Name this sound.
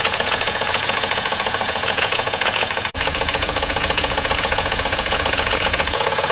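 model steam engine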